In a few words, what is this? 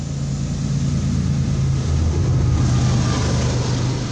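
diesel locomotive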